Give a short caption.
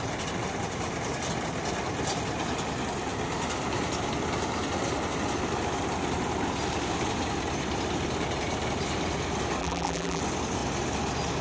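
Mahindra Arjun Novo tractor-mounted combine harvester, engine and harvesting machinery running steadily under load as it cuts and threshes a standing millet crop.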